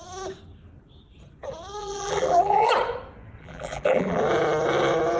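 English bulldog vocalizing in pitched, drawn-out 'talking' sounds. There is a short one at the start, a rising one that peaks sharply about two and a half seconds in, and a longer held one near the end.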